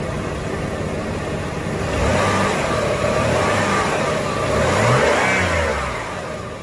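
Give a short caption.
Jeep Liberty engine idling.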